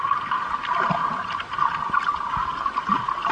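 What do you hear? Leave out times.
Underwater water sound, muffled and steady, with many small crackles and clicks through it.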